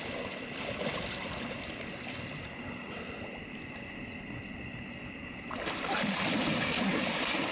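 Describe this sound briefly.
Night insects calling in a steady chorus of high, unbroken tones.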